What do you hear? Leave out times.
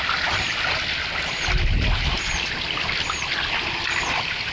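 Pond water trickling and lapping.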